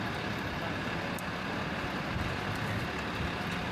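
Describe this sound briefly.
Steady street traffic noise: a constant rumble and hiss of passing and running vehicles.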